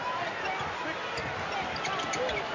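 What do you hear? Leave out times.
Basketball being dribbled on a hardwood court over a steady murmur of arena crowd noise.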